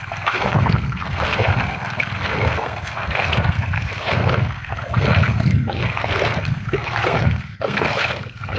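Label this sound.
footsteps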